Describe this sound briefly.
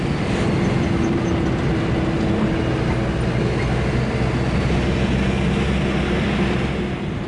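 Diesel bus engine running with road noise, heard from inside the cabin of the moving bus. The engine note steps up and down now and then.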